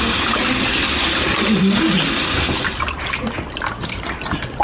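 Kitchen faucet running into a plastic tub of raw chicken pieces in a stainless steel sink while hands rub and rinse the chicken. The tap shuts off suddenly about three seconds in, leaving small splashes and drips as the chicken is handled in the water.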